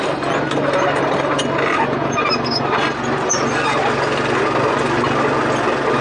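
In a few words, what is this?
lathe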